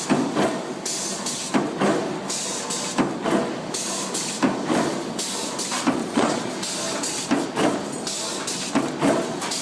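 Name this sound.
power press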